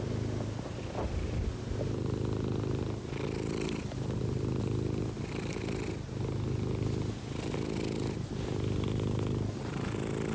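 Tabby-and-white domestic cat purring quietly and steadily while its head is scratched, a contented purr. The purr swells and eases with each breath, about every two seconds.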